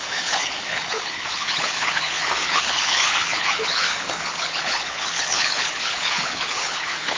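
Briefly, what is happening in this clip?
Radio-controlled 4WD off-road buggies racing on a dirt track: a continuous mix of high motor and drivetrain whines that rise and fall as the cars accelerate and brake, with tyres scrabbling over dirt.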